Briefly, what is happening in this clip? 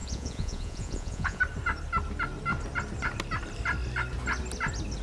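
Wild turkey calling.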